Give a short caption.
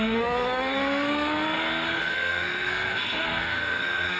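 Sport motorcycle engine heard from on board while lapping a track, the revs climbing and falling in long sweeps as the bike speeds up and slows for corners.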